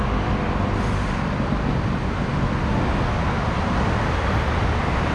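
Steady, heavy road traffic: a continuous din of passing vehicles' engines and tyres, with no single event standing out.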